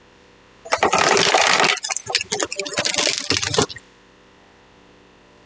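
Plastic marker-pen bowling pins clattering and clacking against each other and the lane as a string pinsetter hoists them up, a dense rattle of clicks lasting about three seconds.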